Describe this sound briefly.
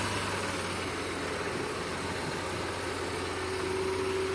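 Heavy truck's diesel engine idling steadily, heard up close beside the tractor head.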